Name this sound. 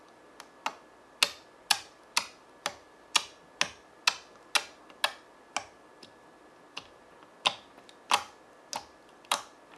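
slime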